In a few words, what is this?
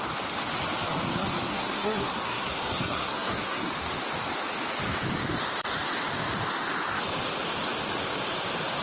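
stream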